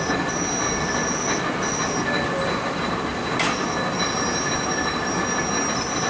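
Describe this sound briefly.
Belt-driven cotton spinning frames running.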